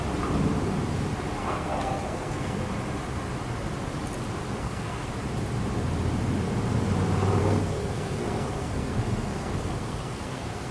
A typical day in the neighourhood. Cars passing by, pedestrians walking, dogs barking... Recorded with Zoom H2n (MS, on a tripod).
Koprivničko-križevačka županija, Hrvatska